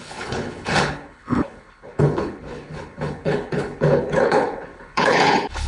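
Hand-soap dispenser being refilled: irregular light knocks and handling clicks of the bottles, with a louder knock about four and a half seconds in.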